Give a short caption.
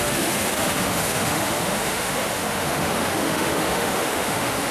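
Rough, choppy sea surf breaking and washing over a rock breakwater: a steady rushing of water.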